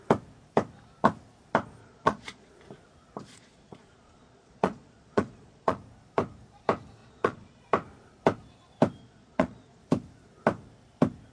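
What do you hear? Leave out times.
Steady chopping.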